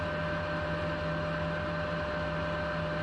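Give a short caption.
Metal lathe running at steady speed with a steady gear whine while a tailstock drill bores into a spinning cast-iron wheel.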